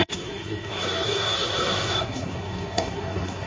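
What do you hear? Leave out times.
Soft wet sounds of fingers mixing rice with mustard hilsa curry on a plate and of chewing, over a steady low hum.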